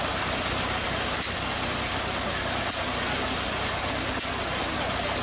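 Vintage stationary engine running steadily, driving an antique hopper-fed farm machine through a long flat belt. A light regular beat recurs about every second and a half.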